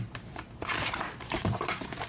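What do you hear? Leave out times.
Hands tearing open a sealed trading-card box: irregular crinkling and tearing of wrapping and cardboard, with a couple of light knocks.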